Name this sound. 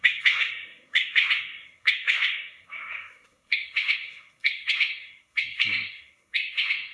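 quail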